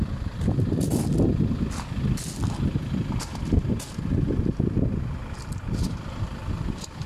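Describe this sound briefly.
Wind buffeting the microphone in irregular gusts, with scattered light clicks and crunches as the camera is carried around on gravel.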